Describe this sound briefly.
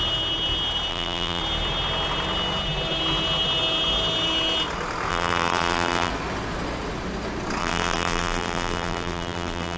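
A column of farm tractors drives past on a wet street: diesel engines rumble and tyres hiss on the wet road.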